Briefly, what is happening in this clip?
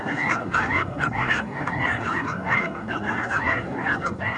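A large flock of geese honking, many calls overlapping in a continuous din.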